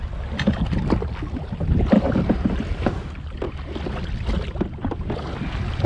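Wind buffeting the microphone over small waves slapping against a jet ski's hull, with irregular splashes and knocks as a small fish is handled at the water's edge.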